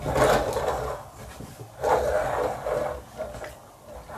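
Plastic K'nex toy car handled and turned on a wooden table: two short stretches of rustling and rolling from its plastic wheels and parts.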